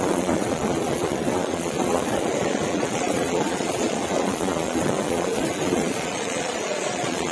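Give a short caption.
Torrential rain pouring down in strong wind: a loud, steady, even rush of noise.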